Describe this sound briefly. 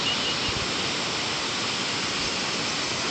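Steady, even outdoor rushing noise with no speech.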